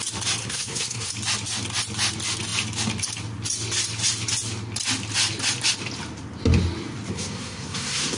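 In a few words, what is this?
whetstone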